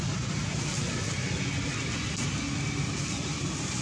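Steady low rumble of outdoor background noise, with a single short sharp click about two and a half seconds in.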